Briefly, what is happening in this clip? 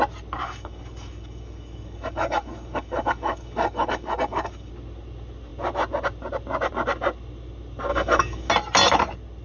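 Fingers pressing and tearing the soft centre out of a slice of white sandwich bread on a cutting board: quick scratchy rubbing in four short spells.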